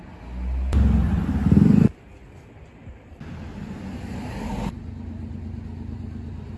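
Street ambience made of several short clips joined together. About half a second in, a motor vehicle's low rumble swells loud, then cuts off abruptly about one and a half seconds in, leaving quieter traffic hum.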